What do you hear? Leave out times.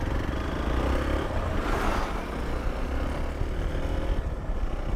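Motorcycle on the move: the engine runs under a heavy, steady wind rumble on the microphone.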